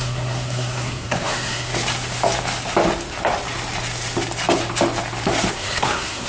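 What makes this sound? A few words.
stirring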